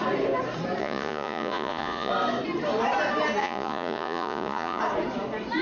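Several people talking at once close to the microphone: steady overlapping chatter of spectators, with no single voice standing out.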